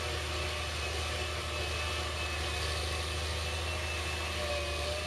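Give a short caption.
Wheel loader's diesel engine running steadily while it pushes a dozer blade through gravel.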